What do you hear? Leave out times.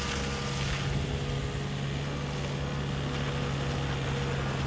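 Komatsu SK820 skid-steer loader's diesel engine running steadily as the machine drives.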